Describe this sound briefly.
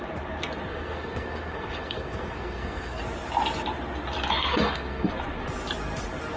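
Drinking from a glass pitcher, with soft gulps and small clicks.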